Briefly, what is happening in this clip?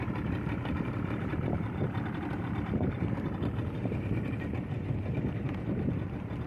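Speedboat outboard motor running at low speed as the boat moves off, a steady drone.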